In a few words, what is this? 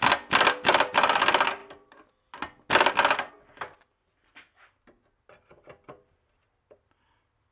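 impact wrench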